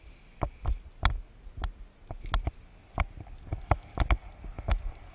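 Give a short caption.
A paraglider pilot's footfalls on a grassy launch slope as he runs to take off: about a dozen uneven thumps.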